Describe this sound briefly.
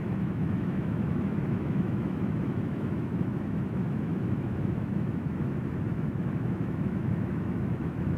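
Surf breaking on a sandy beach: a steady low roar with no distinct wave-by-wave surges.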